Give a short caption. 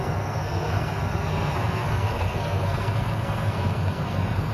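Steady low rumble of the Mirage volcano eruption show as its flames die down.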